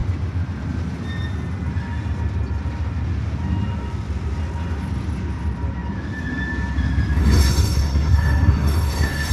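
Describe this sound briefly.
Freight train cars rolling past on the rails: a steady low rumble with high wheel squeal that comes and goes.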